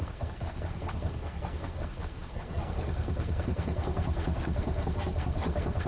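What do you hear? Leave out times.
A paintbrush dabbing quickly against a stretched canvas, a dull, rapid tapping with a low thud from the wobbling canvas.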